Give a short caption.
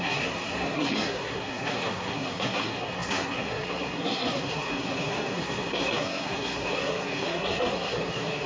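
Diesel railcar running along the Aizu Railway line, its wheels clacking over rail joints again and again at uneven intervals, over a steady running hum.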